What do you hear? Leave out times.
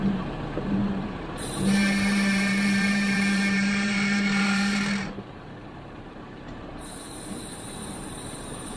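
Jeep Wrangler crawling along a rocky dirt trail, its engine and drivetrain running steadily under tyre noise.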